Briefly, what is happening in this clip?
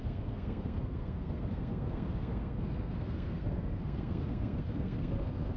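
Steady road and wind noise of a car travelling at expressway speed: an even, deep rush of tyres and air that never changes.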